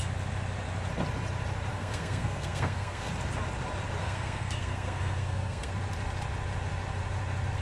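Charter boat's engine running steadily, a constant low drone, with a few light clicks over it.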